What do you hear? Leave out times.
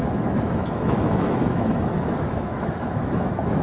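A car driving along a road: steady rumble of tyres and engine with a few faint ticks.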